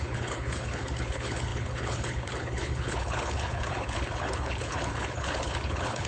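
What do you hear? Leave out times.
A steady mechanical hum with a hiss over it, and no clear strokes or rhythm.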